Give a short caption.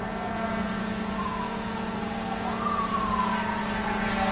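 DJI Mavic Air 2 quadcopter hovering close by, its propellers giving a steady whine made of several tones, with a tone that repeatedly slides down in pitch.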